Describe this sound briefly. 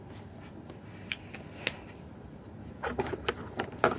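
Felt-tip marker drawing on paper: soft scratching strokes.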